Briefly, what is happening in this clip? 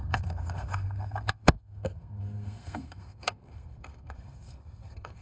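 Metal wire spring clips on a Chrysler Town and Country's plastic air filter housing being snapped back into place by hand. Scattered sharp clicks and snaps with plastic scraping.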